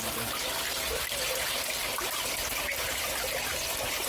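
Koi pond water trickling and splashing steadily, with small scattered plops and drips.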